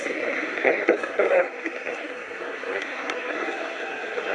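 Open FM radio hiss and static from a Yaesu FT-857 transceiver tuned to the ISS channel, heard between voice transmissions, with a short louder patch of noise about a second in.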